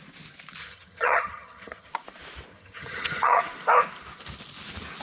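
Beagle barking three times: one short bark about a second in, then two more in quick succession about two seconds later.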